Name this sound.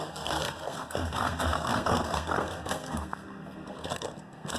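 bread knife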